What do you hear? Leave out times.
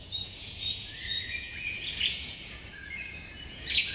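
A dense chorus of birds chirping and whistling, with many high-pitched calls overlapping.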